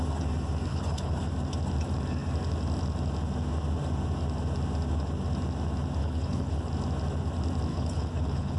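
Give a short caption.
Dually pickup truck's engine idling steadily, heard from inside the cab as an even low rumble.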